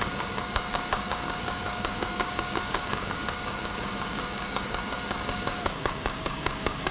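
Cordless brushless drill running steadily with a motor whine, spinning the input of a 3D-printed plastic harmonic drive (strain wave gear) whose printed gears click rapidly and evenly as they turn. The whine drops a little in pitch about five and a half seconds in.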